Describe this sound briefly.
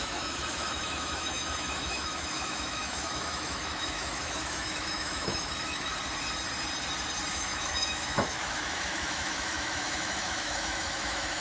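40-inch vertical log band saw running and cutting a log on its manual rail carriage: a steady, loud machine noise of blade and electric motors.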